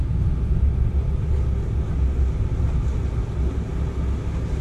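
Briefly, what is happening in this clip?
Rooftop RV air conditioner (Coleman Mach) running: a steady low hum and rush of air through the open ceiling supply, with a few light clicks of handling.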